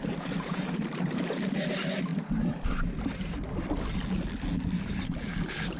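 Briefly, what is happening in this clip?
Fishing reel's mechanism clicking rapidly and unevenly while a hooked king salmon is fought on the line.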